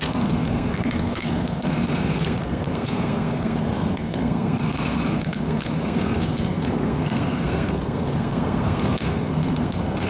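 Die-cut cardstock flower petals being curled inward with a stylus and handled: irregular light paper clicks and crackles.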